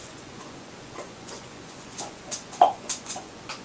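Irregular light clicks and taps of plastic cupping cups and equipment being handled, with one sharper knock about three quarters of the way through.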